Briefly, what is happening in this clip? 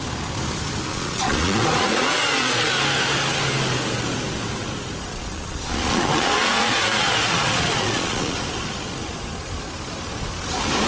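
1996 Toyota Crown S150's inline-six petrol engine idling steadily.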